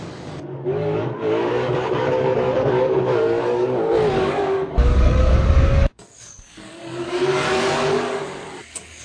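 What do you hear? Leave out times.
Ford Mustang drift car's engine revving up and down with tyre squeal and burnout noise, in several passes with abrupt cuts between them.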